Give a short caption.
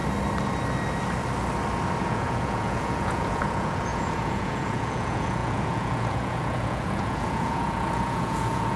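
Double-decker electric train standing at the platform: a steady hum with a few thin whining tones from its onboard electrical and ventilation equipment.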